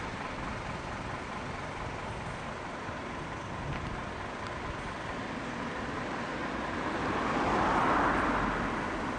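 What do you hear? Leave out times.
Road traffic and vehicle noise.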